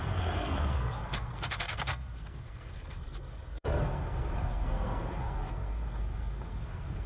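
Steady low rumble, with a quick run of sharp metallic clicks and rattles about one and a half seconds in as hand tools are handled during work on a booster pump's pipe fittings; the sound drops out for an instant about halfway through.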